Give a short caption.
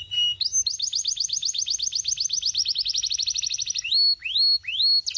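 Domestic canary singing in phrases of many quickly repeated identical notes. The phrases switch between down-sweeping whistles, fast rolls and held whistles.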